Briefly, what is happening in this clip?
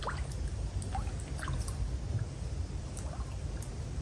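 Scattered small drips and plops on the surface of a muddy pond, over a low steady rumble.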